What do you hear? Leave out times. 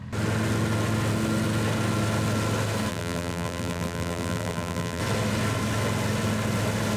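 Tractor engines running steadily as a tractor-powered forage harvester chops green fodder and blows it through its chute into a trailer, with a dense rushing hiss over the engine hum.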